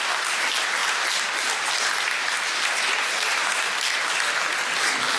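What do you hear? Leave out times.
A large seated audience applauding steadily in a function hall after a speech ends.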